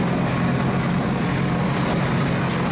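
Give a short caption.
Turbocharged 2004 Dodge Ram SRT-10's V10 engine idling steadily through its twin exhaust tips.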